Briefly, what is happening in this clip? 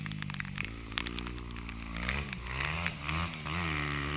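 Dirt bike engine revving hard and easing off again and again as the bike rides around a motocross track, its pitch climbing and falling with each burst of throttle and gear change, louder at times as the bike comes nearer.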